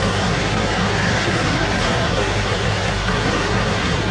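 Cessna Citation Bravo's twin Pratt & Whitney Canada PW530A turbofans running at taxi power while the jet rolls slowly: a steady jet rush with a faint steady whine.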